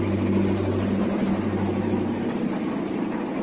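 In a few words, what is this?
concrete mixer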